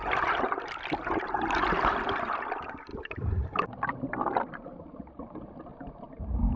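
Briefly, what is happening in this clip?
Muffled underwater sound through a GoPro's waterproof housing.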